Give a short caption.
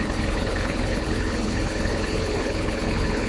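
Truck's diesel engine running steadily with a fast low chug and a steady hum, as it powers the raised aerial work platform.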